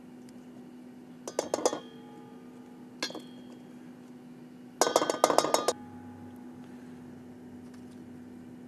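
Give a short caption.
Metal tongs clinking against a stainless steel mixing bowl as fried chicken wings are tossed in sauce.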